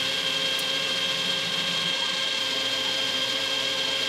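Clausing 5914 metal lathe running, its chuck spinning a 1018 steel bar while a tool faces and turns it: a steady mechanical whine with a high tone.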